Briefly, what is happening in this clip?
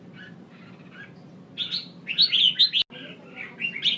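Female red-whiskered bulbul calling.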